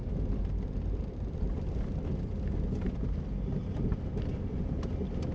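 Car driving along a road, heard from inside the cabin: a steady low rumble of engine and tyres, with a few faint clicks.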